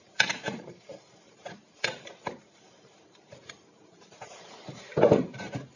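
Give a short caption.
Plywood jig pieces and metal hardware handled on a wooden workbench.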